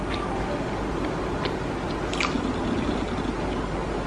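A person chewing a mouthful of soft food with closed lips, with a few faint clicks, the clearest a little past halfway through, over a steady low room hum.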